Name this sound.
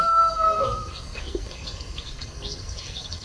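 rooster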